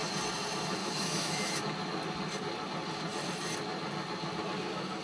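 Drill press running with a steady motor hum while its bit grinds into the skull plate at the base of a set of deer antlers. The gritty cutting noise lasts about two seconds, then comes twice more, briefly.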